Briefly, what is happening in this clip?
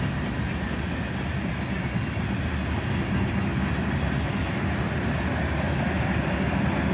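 Freight cars of a CSX manifest train rolling steadily past at close range: a loud, continuous rumble of steel wheels on the rails.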